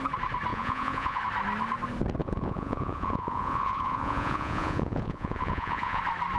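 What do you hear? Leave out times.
BMW E30's M20B27 straight-six revving up and down over and over as the car drifts, the engine note rising and falling with each throttle stab.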